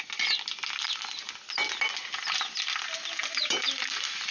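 Puris for pani puri deep-frying in hot oil in a wok, a steady sizzle full of small crackles, as a metal slotted ladle stirs them and clinks against the pan a few times, loudest about two seconds in.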